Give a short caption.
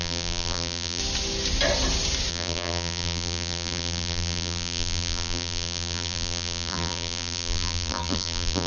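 Whole pomfret, salmon pieces and zucchini slices sizzling on a hot gas grill grate, a steady hiss.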